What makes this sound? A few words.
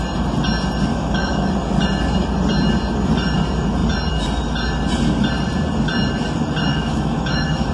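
crossing bell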